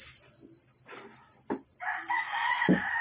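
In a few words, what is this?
rooster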